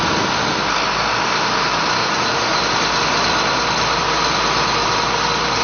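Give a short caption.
John Deere 8760 tractor's six-cylinder diesel engine running just after starting.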